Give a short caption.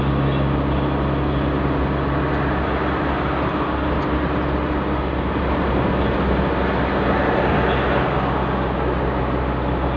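Steady engine drone and tyre and road noise inside the cabin of a diesel vehicle cruising at highway speed. The engine's low hum shifts in pitch a couple of times.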